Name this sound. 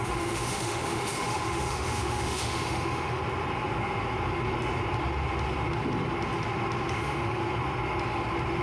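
adhesive tape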